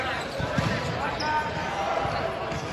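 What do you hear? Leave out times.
Indoor volleyball rally in a large, echoing sports hall: thuds of the ball being served, passed and hit, with players' shouts and calls throughout and ball bounces from neighbouring courts.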